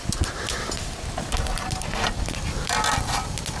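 Small wood campfire crackling: scattered sharp pops and clicks at irregular intervals, with a couple of brief louder bursts.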